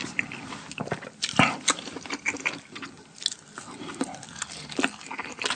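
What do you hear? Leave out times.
A person eating kimchi jjigae with rice from a spoon, close to the microphone: many irregular wet chewing and crunching sounds.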